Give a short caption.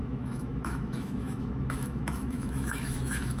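A spoon stirring and scraping a thick flour-and-water sourdough starter mix in a stainless steel bowl.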